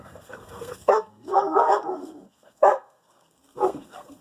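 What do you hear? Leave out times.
Dogs play-fighting, barking in many short, sharp barks at an irregular pace.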